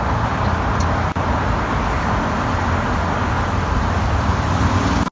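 Steady outdoor background noise with a low hum, like distant street traffic, broken twice by brief dropouts in the sound.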